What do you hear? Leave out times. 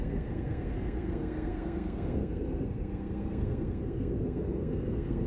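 A rental go-kart's engine, heard from on board, revving up as it accelerates and dropping in pitch as it slows, over and over through the corners of the lap.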